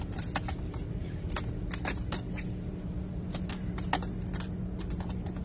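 Irregular light clicks and scuffs of footsteps and handling on the rocks of a breakwater, over a steady low rumble.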